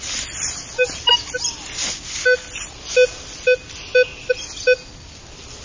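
Minelab Vanquish 540 metal detector beeping as its coil passes over a buried target. The short, identical mid-pitched beeps start about a second in, irregular at first, then come roughly every half second. The target reads about 15 on the detector.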